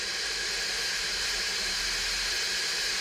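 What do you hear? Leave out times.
Onboard sound of a Porsche 911 type 996 driven briskly.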